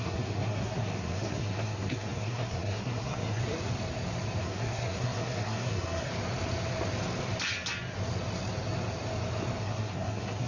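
Steady mechanical hum of a large industrial cooking kettle's motorised stirring arm running, with one short sharp noise about seven and a half seconds in.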